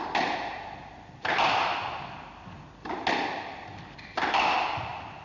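Squash rally: the ball being struck by racquets and hitting the court walls. Sharp smacks come mostly in close pairs, about every second and a half, each ringing out in the court's echo.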